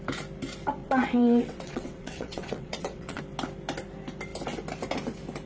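Plastic spatula stirring thick cake batter in a metal mixing bowl, knocking and scraping against the bowl in quick, irregular clicks.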